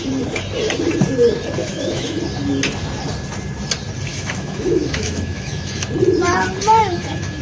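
White German Beauty pigeons cooing in low, repeated coos, mostly in the first few seconds and again later. A child's voice comes in near the end.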